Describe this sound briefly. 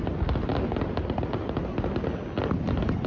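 Aerial fireworks bursting overhead.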